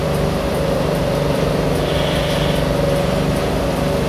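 A steady mechanical hum with a hiss, holding two fixed low tones without change.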